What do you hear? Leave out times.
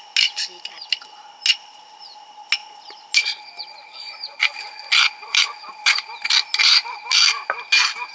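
A steady high insect drone runs under irregular sharp clicks and clinks.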